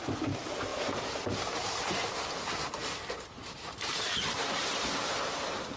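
Fabric shower curtain being slid along its ceiling track, the curtain rustling and its runners sliding, with a few light clicks in the first second and a half and a longer rustle about four seconds in.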